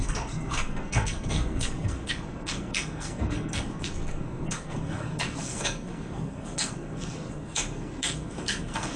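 Eating sounds of fried chicken: irregular short crunches and chewing, with light clicks of chopsticks and dishes.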